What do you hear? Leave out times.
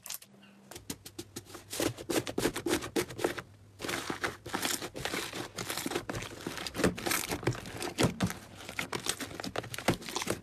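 Hands pressing and squeezing glossy slime, making many sharp popping clicks from trapped air.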